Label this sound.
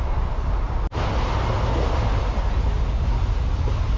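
train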